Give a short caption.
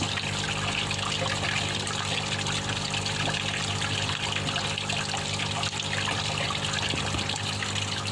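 Water trickling and splashing steadily into a fish tank, over a low steady hum.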